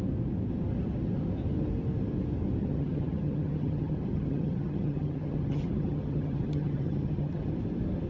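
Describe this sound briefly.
Steady cabin noise of an Airbus A320-family jet airliner in flight: a loud, even rumble of engines and rushing air with a faint steady hum on top, as heard from a window seat over the wing during the climb after takeoff.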